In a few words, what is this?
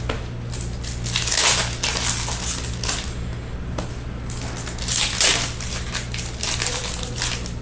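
card pack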